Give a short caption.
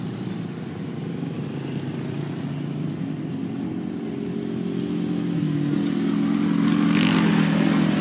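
Motor vehicle engines running steadily, their hum shifting in pitch and growing louder.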